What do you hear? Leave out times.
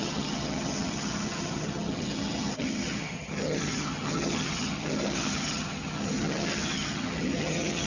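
Race-prepared classic Ford Mustang engine idling steadily.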